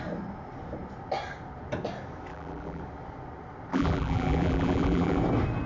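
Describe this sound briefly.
Kintetsu 6620 series train standing at the platform before departure: a few sharp clunks over a steady low hum.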